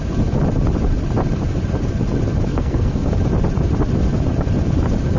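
TVS Apache RTR 180 motorcycle on a slow ride, its single-cylinder engine running steadily, with wind rumbling on the microphone.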